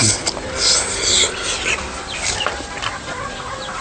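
A short noodle slurp just after the start, then quieter chewing and mouth sounds from a person eating, with one small click partway through.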